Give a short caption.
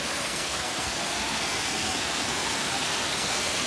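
Curug Malela waterfall and the rocky river below it rushing: a steady, full wash of falling water that grows slightly louder.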